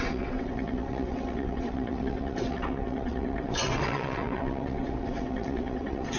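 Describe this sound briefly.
Steady low hum of lab room background, with a few scattered knocks and brief rustling noises.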